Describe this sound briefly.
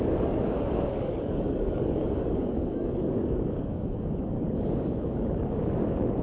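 Airflow from tandem paraglider flight buffeting a pole-mounted action camera's microphone.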